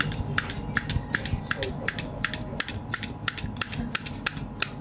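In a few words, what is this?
meat tenderizer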